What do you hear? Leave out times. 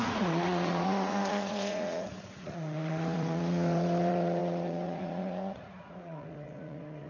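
Race car engine running hard under load.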